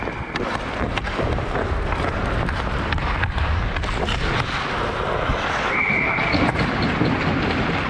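Ice skates scraping and carving the ice and a hockey stick tapping the puck as a player skates in on a penalty shot, with wind rumbling on the helmet-mounted camera. A referee's whistle blows once, briefly, a little past halfway.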